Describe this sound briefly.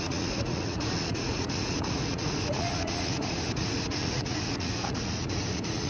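Spirit box sweeping through radio stations.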